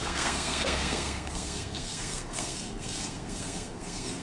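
Hands massaging a bare back: soft, repeated rubbing swishes of palms and fingers kneading over skin.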